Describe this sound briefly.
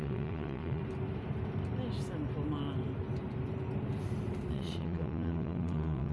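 Bus engine and road noise heard from inside the passenger cabin while driving: a steady low rumble with a constant engine hum.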